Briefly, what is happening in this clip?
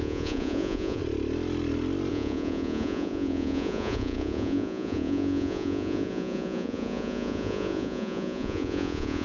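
Beta Xtrainer 300 two-stroke dirt bike engine running while riding trail, its pitch rising and falling with the throttle.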